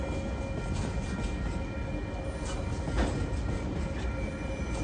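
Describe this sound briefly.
Container wagons of a freight train rolling past: a steady rumble of steel wheels on the rails, with scattered clicks from the wheels over rail joints and thin, high wheel squeal that comes and goes.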